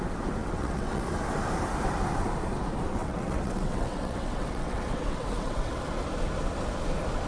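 Tyre and engine noise heard inside a car's cabin while cruising at highway speed: a steady low noise with no sudden events.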